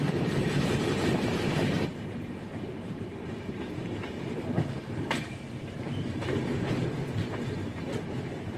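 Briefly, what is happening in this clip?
A passenger train running at speed, heard from an open coach door: the clatter of wheels over rail joints mixed with rushing air.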